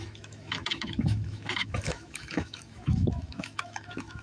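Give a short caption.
Footsteps and rustling while walking through brush, with irregular clicks and knocks at uneven intervals.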